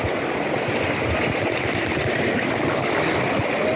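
River water rushing over rocks in shallow rapids: a steady churning rush of noise.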